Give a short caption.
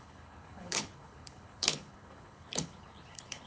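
A very large batch of homemade glue slime being kneaded and pressed against a plastic folding table, giving irregular sharp smacks and pops, about a dozen spread across the stretch.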